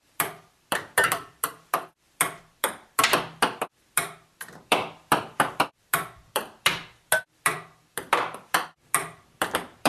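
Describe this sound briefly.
A plastic ping-pong ball bouncing on wooden boards and ramps, over and over in quick runs of sharp clicks that fade as the bounces die away. It goes briefly quiet.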